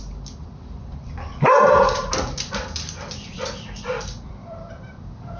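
A dog barks once, loud and sudden, about one and a half seconds in, followed by a run of short clicks and a few faint whines.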